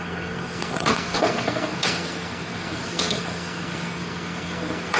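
Metal spoon knocking and scraping against a cooking pot and a ceramic serving dish as cooked rice pilaf is dished out. A few sharp clinks come about one, two, three and five seconds in, over a steady low hum.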